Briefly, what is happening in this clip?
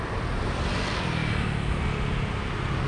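Road traffic heard from a bicycle in city streets: cars and trucks running past over a steady low rumble.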